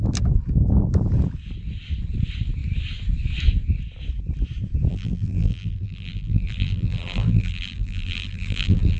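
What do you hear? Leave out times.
Wind buffeting the microphone in a small boat on open sea, a steady low rumble.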